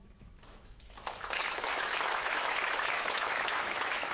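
Audience applause, breaking out about a second in and keeping up steadily.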